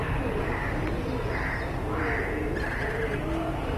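A pigeon cooing faintly in the background, in a run of short wavering calls.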